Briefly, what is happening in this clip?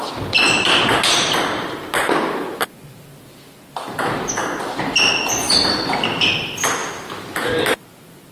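Table tennis rallies: the ball is struck by the paddles and bounces on the table in a quick run of sharp, high pinging knocks that ring in the hall.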